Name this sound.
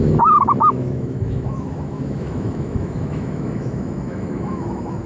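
zebra dove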